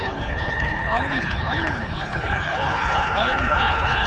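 Players' voices calling out across an open cricket ground, heard through a wicketkeeper's helmet-mounted camera, over a steady low rumble of wind and movement on the camera.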